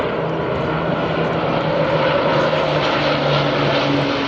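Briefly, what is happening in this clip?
Piston-engined warbirds flying over in formation, an Avro Lancaster bomber with four Rolls-Royce Merlin engines flanked by two single-engined fighters.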